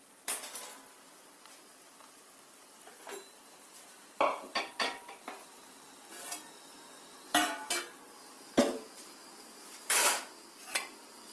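Metal spatula scraping and knocking against a metal kadai as a masala gravy is stirred, in irregular strokes a second or so apart, over a faint sizzle from the simmering gravy.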